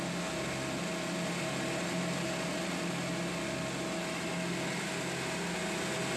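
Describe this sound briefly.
Suzuki 250 HP four-stroke V6 outboard motors running a speedboat under way, a loud, steady engine drone over the rush of water and spray.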